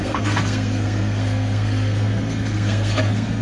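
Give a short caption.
Hyundai excavator's diesel engine running steadily, with scattered knocks and cracks of brick and timber debris as the long demolition boom breaks into a house.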